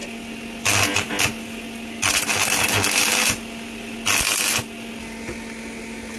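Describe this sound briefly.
Stick arc welding on the thin steel of a scooter chassis patch.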